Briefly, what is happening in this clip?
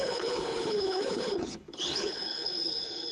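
RC rock crawler's electric motor and geared drivetrain whining under load as it crawls over rocks. The pitch wavers up and down with the throttle.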